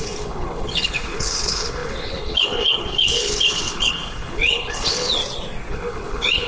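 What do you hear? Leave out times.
Several songbirds chirping and singing: short rapid trills and quick rising and falling whistles, one after another, over a low steady wavering undertone.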